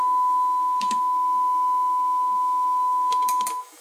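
Steady 1 kHz sine test tone from an audio analyzer's generator that cuts off abruptly near the end, as the generator is switched off to measure the recorder's noise floor. A single click about a second in and a quick run of clicks just before the tone stops are presses of the analyzer's front-panel buttons.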